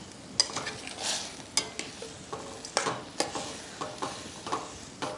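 A steel spoon stirring diced watermelon rind in a steel pan on the stove: irregular scrapes and clinks of metal on metal over a faint sizzle from the cooking.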